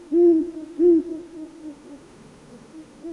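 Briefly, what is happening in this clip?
Great horned owl hooting: deep hoots in repeated phrases of several notes each.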